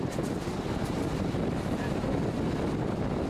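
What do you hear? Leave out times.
Wind buffeting the microphone at an open carriage window over the steady running rumble of a narrow-gauge train's carriages on the track, with a few faint clicks.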